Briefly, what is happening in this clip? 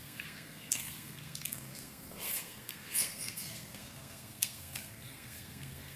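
Eating sounds: scattered short wet squishes, clicks and smacks from fingers mixing plain pulao rice on a plate and from chewing, over a steady low hum.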